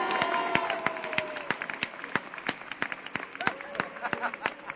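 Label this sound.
applause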